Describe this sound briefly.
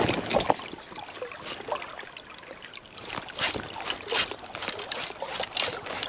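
River water splashing and sloshing in irregular bursts.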